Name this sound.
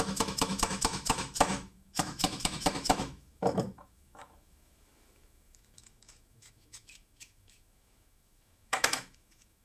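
mallet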